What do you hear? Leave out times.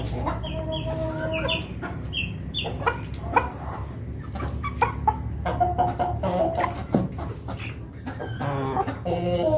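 A flock of chickens, including an ayam ketawa (laughing chicken) rooster, clucking in many short calls while feeding.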